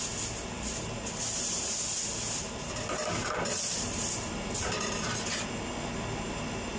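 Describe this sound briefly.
Kitchen knife being sharpened.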